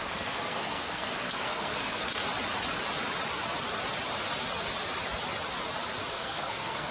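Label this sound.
hiss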